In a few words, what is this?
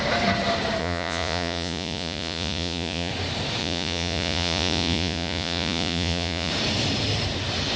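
freight train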